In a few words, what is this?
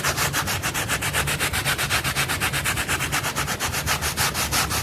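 scrub brush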